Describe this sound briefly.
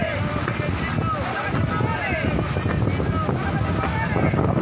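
Water rushing steadily over a low weir, with wind on the microphone. Over it, a group of men's voices shout, the raised-fist slogans of a protest.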